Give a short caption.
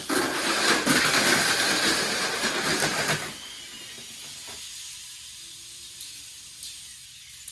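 Two Tamiya Mini 4WD cars racing around a plastic multi-lane track: a dense whir of small electric motors and gears with constant rattling and clicking of rollers and chassis against the track walls.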